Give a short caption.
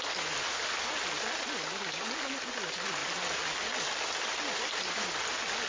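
Steady rain sound with a faint voice wavering underneath it, its words not clear.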